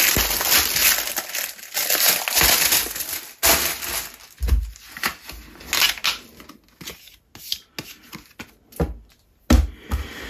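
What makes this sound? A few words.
plastic wrapping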